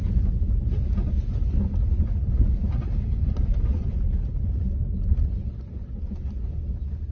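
Low, steady rumble of a vehicle's engine and tyres heard from inside the cabin as it rolls slowly over paving, easing off in the last two seconds.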